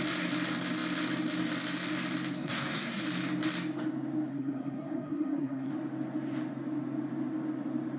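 Electric arc welding on steel tubing: a steady hiss from the arc that stops abruptly about three and a half seconds in, over a steady low hum from the welding machine that carries on after the arc is shut off.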